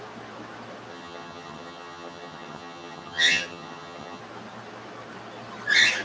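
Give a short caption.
Pet cockatiel calling.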